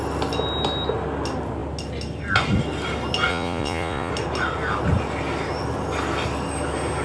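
Wooden spatula knocking and scraping in a non-stick pan of heating oil, with a few sharp clinks in the middle, the loudest about two seconds in. A steady hum from the induction cooktop runs underneath.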